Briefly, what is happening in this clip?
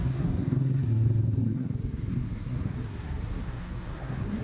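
Motor vehicle traffic running steadily.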